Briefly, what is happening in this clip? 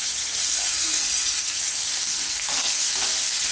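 Karonda pieces and tempering spices sizzling in hot oil in an aluminium kadai while a steel spoon stirs them, scraping and knocking against the pan.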